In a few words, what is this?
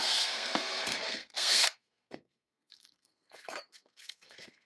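drill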